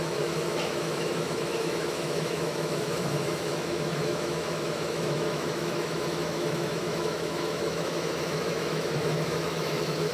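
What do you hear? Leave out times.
Metalworking machine tools running steadily, a continuous mechanical hum that holds the same level throughout.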